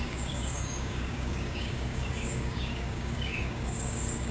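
Garage room tone: a steady low hum, with a few faint, short high chirps.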